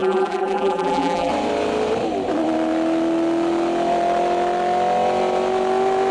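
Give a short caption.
Ford 289 Windsor V8 of a 1964 Mustang race car, heard from inside the cabin at racing speed.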